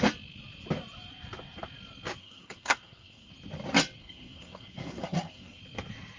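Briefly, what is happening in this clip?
Metal cooking pots and a kettle knocking and clinking as they are handled, about a dozen sharp knocks spread through.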